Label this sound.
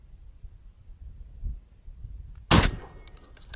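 shotgun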